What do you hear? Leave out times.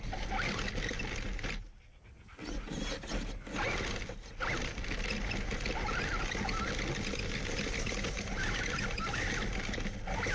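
Traxxas Stampede RC truck driving over loose gravel, its motor and tyres on the stones heard loud and close from a camera mounted on the truck.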